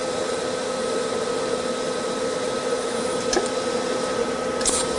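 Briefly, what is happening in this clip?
TIG welding arc on a car's sheet-steel body panel, filler rod being added to build up metal and close an old trim hole: a steady hiss with a constant buzzing hum, broken by a few brief sharp clicks.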